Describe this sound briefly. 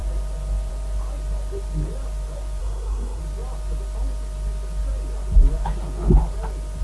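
Steady low electrical hum with faint steady tones above it, picked up by a recording microphone.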